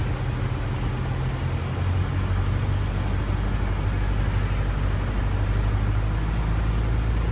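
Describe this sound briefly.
Light aircraft's piston engine and propeller droning steadily inside the cockpit on final approach to landing, the pitch stepping slightly a few times as power changes.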